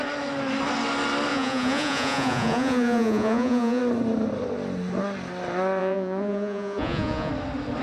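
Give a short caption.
VW Golf GTI hillclimb race car's engine run hard near the limiter, its pitch rising through each gear, dropping at the shifts and sagging into the bends.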